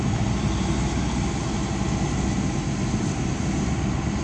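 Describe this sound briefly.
Diesel engine of a John Deere tracked excavator running steadily as it works, with a few short crashes of breaking building debris.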